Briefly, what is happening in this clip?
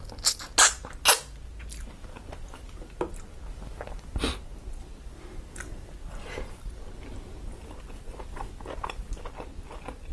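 A man chewing and biting mouthfuls of pork and rice.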